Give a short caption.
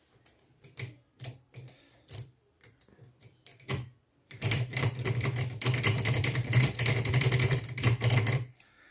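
Metal lock picks scraping and clicking in the keyway of an EVVA DPI dimple-pin cylinder lock.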